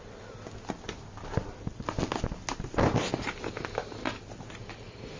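Beagle puppy pawing and nosing at a mesh fabric bag: scratchy rustling of the fabric with scattered clicks, loudest about three seconds in.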